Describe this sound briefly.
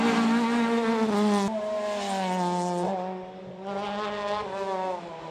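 A rally car's engine revving as it passes through a bend, its pitch climbing and dropping again and again with throttle and gear changes.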